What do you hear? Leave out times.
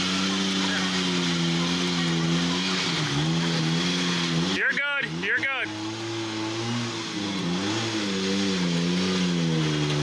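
Car engine running at low revs under throttle as the car is driven up loading ramps onto a transporter.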